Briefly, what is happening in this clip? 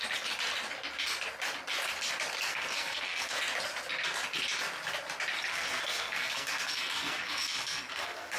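Many balls rolling and clattering down a HABA Trix Track marble run of wooden and plastic track.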